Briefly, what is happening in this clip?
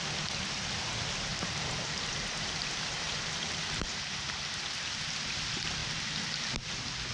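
Light steady lapping of water against a bass boat's hull, broken by a few sharp clicks.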